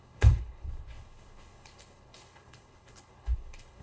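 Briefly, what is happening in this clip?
Trading cards and card packs being handled on a table: scattered clicks and soft knocks.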